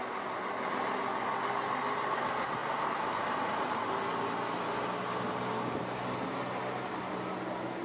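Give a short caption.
Class 642 Desiro diesel railcar pulling away under power, its engine note and transmission whine slowly rising in pitch as it gathers speed.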